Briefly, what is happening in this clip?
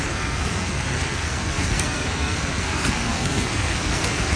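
Steady rush of falling water from a waterfall, an even, unbroken noise, with a few faint ticks over it.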